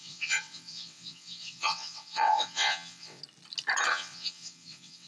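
Whole spices (curry leaves, dried red chillies, bay leaves) and garlic frying in foaming butter and oil in a stainless steel pan: a faint, sparse crackle with a few sharp pops.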